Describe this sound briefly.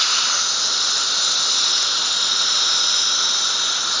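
Steady hiss of a dental air-water syringe spray.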